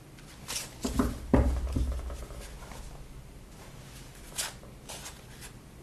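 Tarot cards being handled on a cloth-covered table: a cluster of taps and low thumps between a half and one and a half seconds in, the loudest about halfway through that cluster, then a few lighter card rustles and clicks as the deck is fanned out in the hands.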